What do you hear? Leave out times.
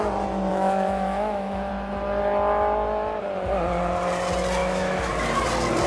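Race cars passing one after another at speed, their engine notes rising and falling in pitch as each comes and goes.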